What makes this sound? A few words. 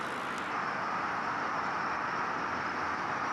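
traffic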